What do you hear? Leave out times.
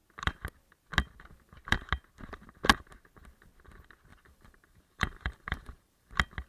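Mountain bike clattering and rattling down a rough, rocky singletrack: irregular knocks and rattles as the wheels hit loose stones.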